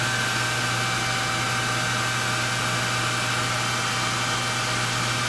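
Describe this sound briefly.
Hand-held hair dryer running steadily: a constant rush of air over a steady motor hum, blowing on a model that has just been painted.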